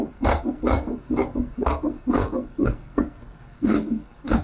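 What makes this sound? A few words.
scissors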